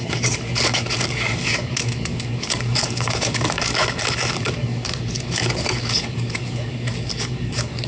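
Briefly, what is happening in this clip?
Origami paper being folded and creased by hand: faint, irregular rustling and crinkling with scattered crisp little clicks as the paper is pressed and bent.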